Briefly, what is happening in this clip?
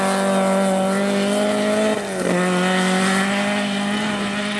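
Rally car engines at full throttle on a gravel stage. The first climbs in pitch and holds high.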